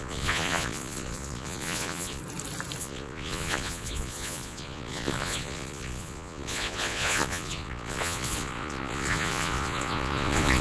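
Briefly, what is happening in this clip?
Gloved hands mixing pieces of raw flounder and radish strips with chili, millet rice and seasonings in a large bowl: soft, wet squishing and rustling.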